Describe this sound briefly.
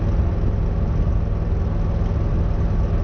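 Engine-driven welding machine running steadily.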